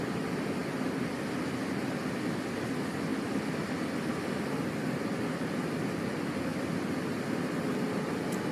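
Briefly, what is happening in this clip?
Steady airliner cabin noise on final approach for landing: the even rush of jet engines and airflow heard from a window seat, with a faint steady hum through it.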